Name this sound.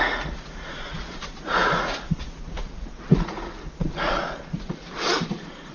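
breathing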